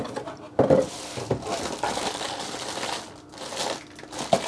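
Plastic shrink-wrap crinkling and cardboard packaging rustling as a wrapped plastic item is pulled from its box and handled, with a few sharp knocks about one and one-and-a-half seconds in.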